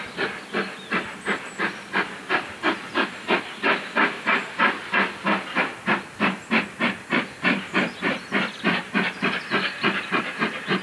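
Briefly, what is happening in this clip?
Great Western Manor-class 4-6-0 steam locomotive working hard as it pulls away with its train.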